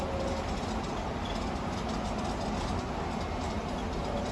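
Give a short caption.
Scania K320UA articulated bus heard from inside the cabin while under way: a steady engine drone with road and body rumble.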